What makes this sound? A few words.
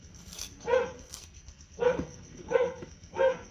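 dog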